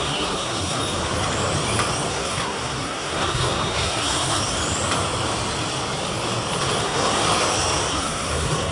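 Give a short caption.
Electric slot cars racing round a multi-lane track: the small motors whine in repeated rising sweeps as the cars accelerate out of the bends, over a steady rush of cars on the track.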